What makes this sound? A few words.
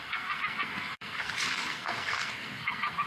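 animal call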